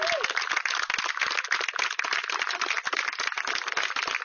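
A crowd applauding, many hands clapping without a break.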